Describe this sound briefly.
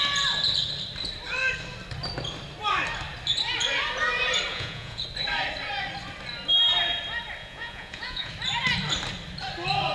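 Volleyball rally in a large gym: players' voices calling and shouting throughout, with sharp smacks of the ball being hit.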